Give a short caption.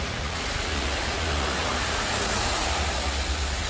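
Street traffic with a low rumble.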